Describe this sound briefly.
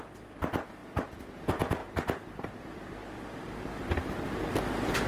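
Steel claw hammer tapping on a thin wooden strip laid on a laminate countertop.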